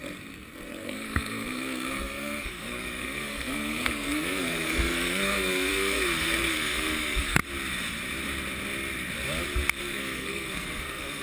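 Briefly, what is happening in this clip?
Motocross bike engine heard from the rider's helmet camera, its revs climbing and dropping over and over through the race, with scattered sharp thumps over rough ground.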